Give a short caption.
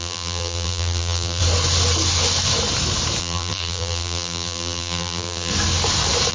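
Chopped shallots sizzling in hot oil in a frying pan, stirred and scraped with a plastic slotted spatula. Now and then the spatula knocks sharply against the pan, a few times in all.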